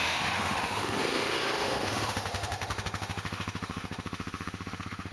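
Yamaha YFM700R Raptor quad's single-cylinder four-stroke engine revved for about three seconds, then dropping back to idle with a fast, even putter that slowly grows quieter.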